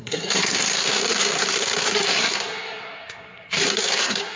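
Cordless impact tool run into a threaded bolt hole in a bulldozer's steel frame. It gives one long hammering burst of about two seconds that tails off, then a short second burst near the end.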